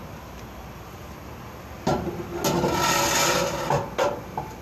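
Stainless steel strainer basket being slid into and seated in the steel housing of a Vactor 2100 micro strainer: a sharp knock about two seconds in, about a second of metal scraping, then two quick knocks.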